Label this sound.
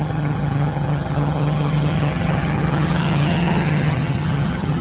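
vehicle engine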